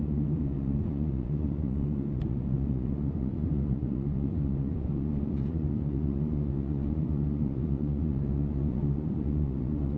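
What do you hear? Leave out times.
Steady airliner cabin noise during the climb after takeoff: an even, low rumble of the jet engines and rushing air heard inside the cabin.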